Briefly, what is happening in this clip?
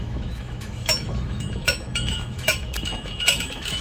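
Hand-held post driver pounding a steel fence T-post into the ground.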